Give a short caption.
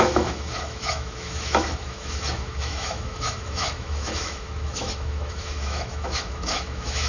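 Silicone spatula stirring and scraping semolina as it roasts in oil in a nonstick kadai: a dry rubbing scrape.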